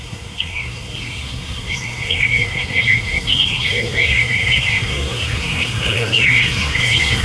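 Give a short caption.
Woodland ambience: many songbirds chirping and trilling over a steady low rumble, gradually getting louder.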